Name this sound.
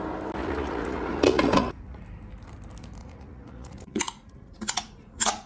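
spatula stirring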